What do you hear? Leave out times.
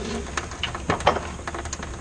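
Scattered clicks and taps of hand tools and small metal parts being handled.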